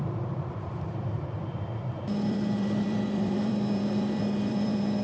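A small helicopter flying overhead, its rotor and engine making a rough low rumble. About two seconds in this changes to the steady drone and whine of a helicopter heard from inside its cabin.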